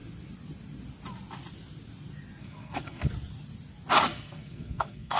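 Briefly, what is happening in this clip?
Oil palm harvesting pole working in the crown of the palm: a few sharp knocks and scrapes.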